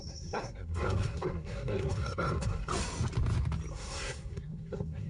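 Large Newfoundland dog panting, in irregular breathy bursts that are strongest in the first part, over a steady low hum.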